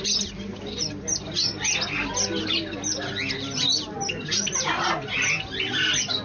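Many small cage birds, canaries among them, chirping and squawking over one another in a busy, unbroken chatter of short high calls.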